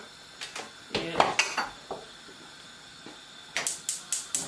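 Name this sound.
food chopper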